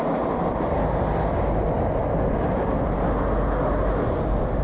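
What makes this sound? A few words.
rushing noise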